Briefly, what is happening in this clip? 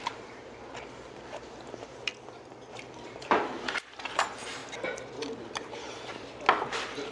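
Metal chopsticks and a spoon clicking and clinking against ceramic side-dish bowls and a stainless bowl in a series of short, irregular taps, with a few louder clatters.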